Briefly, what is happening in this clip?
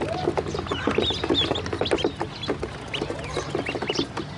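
A group of ducklings peeping, many short, high calls overlapping in quick succession, with small taps mixed in.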